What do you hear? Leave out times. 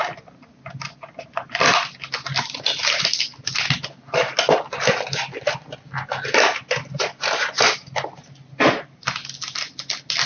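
Plastic and foil wrapping on a sealed hockey card box and pack crinkling and tearing as it is opened by hand, in irregular crackly bursts with short pauses between.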